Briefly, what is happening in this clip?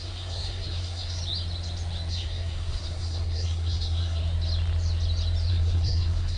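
Steady low rumble of a car driving on a winding highway, heard from inside, swelling and easing as it goes. Many short high chirps sound over it throughout.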